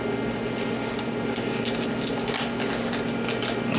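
Paper wrapper of a stick of butter crinkling and tearing in short scattered crackles as it is peeled off by hand, over a steady low hum.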